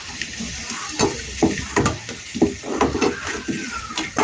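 Slices of spinach-and-wheat-flour roll sizzling faintly as they shallow-fry in a little oil in a kadhai, while a wooden spatula scrapes and knocks against the pan to turn the pieces and lift them out. About a dozen knocks come irregularly, and the loudest is near the end.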